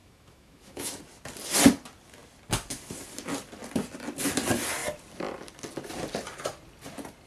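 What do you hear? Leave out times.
Cardboard box being torn open.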